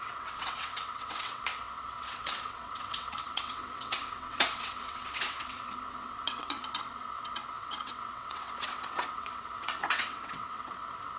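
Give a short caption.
Clicks and taps of a slim plastic CD jewel case and a CD-R being handled.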